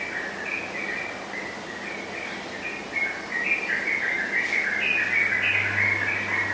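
Many small birds chirping and chattering continuously, the calls growing denser and louder in the second half, over a low steady hum that strengthens about four and a half seconds in.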